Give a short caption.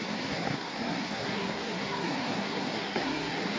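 Heavy storm surf breaking and churning against the pier's pilings: a loud, steady rush of foaming water.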